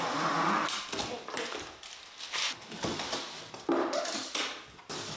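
Cardboard wheel boxes being opened: packing tape slit with a box cutter, and cardboard flaps scraping and rustling as they are pulled open. There is a sharp knock about four seconds in.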